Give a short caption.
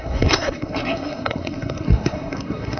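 Knocks and rubbing of a handheld phone being turned in the hand, over a steady hiss of wind and sea water.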